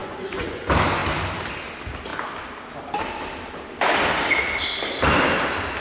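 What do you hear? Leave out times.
Badminton rackets striking a shuttlecock in a doubles rally: a run of sharp hits that echo in a large sports hall, mixed with short high squeaks of shoes on the wooden court.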